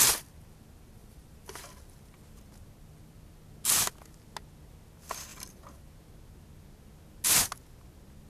Rake Shoveling
A plastic rake being used as a shovel for coarse sand.
garden, tool, shovel, scoop, rake